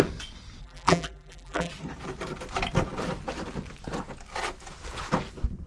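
Irregular metallic knocks and clinks, about one a second, from a sheet-steel repair patch being tapped and worked into a curve.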